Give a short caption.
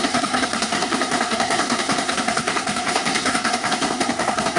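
6 hp Advance steam traction engine running belted to a dynamometer, its exhaust chuffing in a fast, even beat.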